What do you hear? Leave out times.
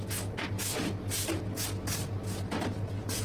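Stiff brushes scrubbing a wet, soapy rug on a tile floor.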